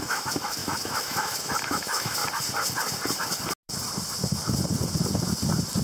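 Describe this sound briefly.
A team of Greenland sled dogs running in harness: quick, rhythmic panting and footfalls in the snow over a steady hiss of the sled moving.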